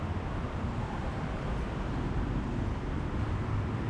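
Steady road traffic noise: a continuous low rumble of car and motorbike engines and tyres, with no single vehicle standing out.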